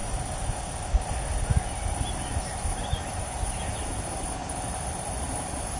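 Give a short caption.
Steady high-pitched chirring of meadow insects such as crickets, with a low rumbling noise underneath.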